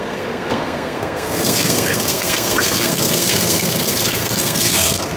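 Kitchen tap running into a sink: water starts about one and a half seconds in, runs steadily for about three and a half seconds, and is shut off near the end.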